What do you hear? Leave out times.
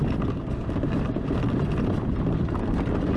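Wind buffeting the microphone on a moving Hecht 59399 electric ATV, with the steady rumble of the ride over rough ground and many small knocks and rattles from the quad.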